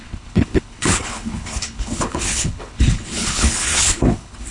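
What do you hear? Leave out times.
A large cardboard shipping box being opened by hand: flaps flexing, scraping and knocking in a string of short thumps.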